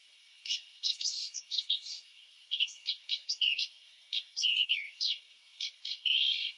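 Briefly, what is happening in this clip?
Small birds chirping: a busy, unbroken run of short, high, quick calls and trills with brief pauses.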